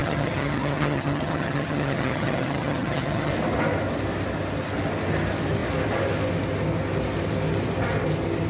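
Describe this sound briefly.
Puffed-rice roasting machine running steadily: a motor hum under a dense, even crackle of rice grains popping and tumbling in the heated roaster.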